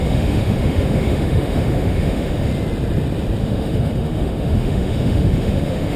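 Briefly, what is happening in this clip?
Airflow rushing over the camera microphone of a paraglider in flight: a steady, dense wind noise.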